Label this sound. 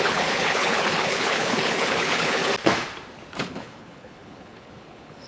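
stream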